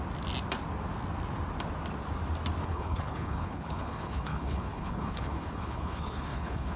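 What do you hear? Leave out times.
Nut driver turning out fasteners on a car door's inner steel frame: scattered sharp metal clicks and taps over a steady low hum.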